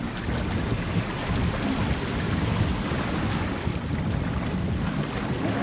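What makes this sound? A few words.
wind and water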